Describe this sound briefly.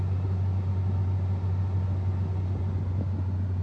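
John Deere X9 combine harvester running under load while harvesting wheat, heard from inside the cab: a steady, unchanging low drone of engine and threshing machinery.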